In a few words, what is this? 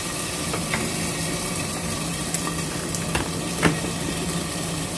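frying food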